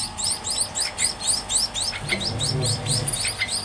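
Munia (emprit) nestlings chirping: a rapid, unbroken run of short, high, rising chirps, several a second.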